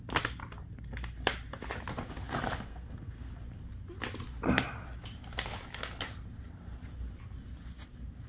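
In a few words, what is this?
treat bag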